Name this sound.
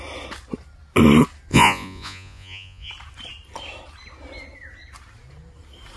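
cough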